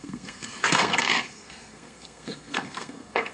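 Wooden toy train-set pieces clattering on a play table: a loud rattling scrape about half a second in, then a few light clicks.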